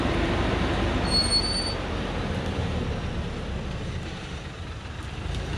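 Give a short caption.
A heavily loaded truck's diesel engine runs steadily as the truck crawls along a rough dirt track.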